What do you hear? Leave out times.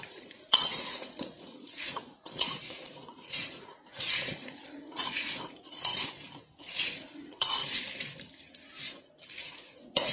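Steel spoon stirring and tossing salted raw jackfruit strips in a metal pot.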